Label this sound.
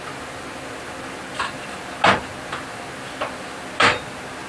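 knock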